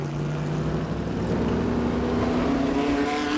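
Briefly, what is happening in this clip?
Engines of several vintage race cars pulling away one after another, each climbing in pitch and dropping back as it shifts up through the gears.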